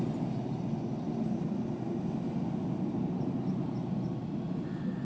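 Steady low background noise with no clear pitch, like room or distant traffic noise picked up by a microphone; a few faint high ticks about three and a half seconds in.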